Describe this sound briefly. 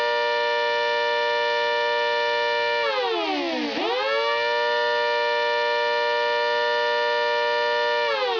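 A homemade miniature ACA Hurricane chopper siren, blown by a vacuum cleaner with its chopper running upright, sounds a steady tone.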